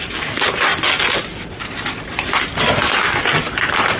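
Gift wrapping paper crinkling and rustling as hands pull and work it open, in short irregular crackles.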